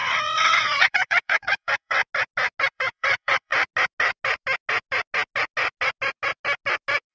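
Junglefowl hen calling: a drawn-out, wavering call, then a quick run of short clucks at about four a second, and a brief call near the end. This is a hen's mating-solicitation call, used as a lure to draw in males.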